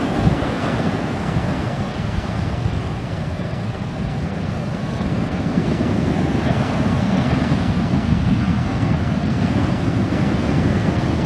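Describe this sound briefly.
Ocean surf breaking on the shore and against concrete breakwater blocks.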